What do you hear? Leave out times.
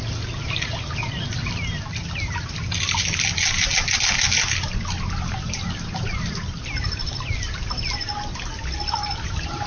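Shallow stream trickling over rocks, a steady low wash with fine dripping ticks.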